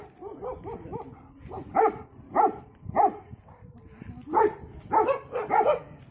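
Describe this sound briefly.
Dog barking repeatedly: about ten loud barks in clusters of two to four, with softer short yelps between them.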